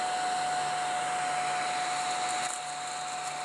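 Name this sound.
vacuum cleaner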